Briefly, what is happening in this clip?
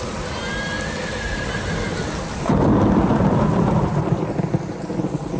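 Steady heavy rain.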